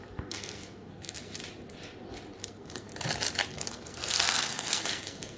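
Thin clear plastic bag crinkling as a hand handles and crumples it, in a few rustling bursts over the last three seconds.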